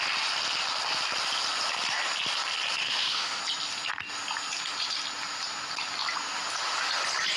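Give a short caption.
Water running steadily into a bathtub from a tap.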